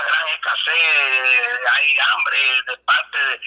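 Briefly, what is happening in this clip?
A man speaking over a telephone line in continuous phrases with short pauses; the voice is thin, with little low end.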